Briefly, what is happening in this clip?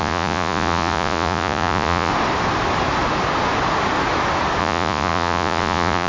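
Hurricane-force wind and driving rain making a steady, loud roar of noise that does not let up.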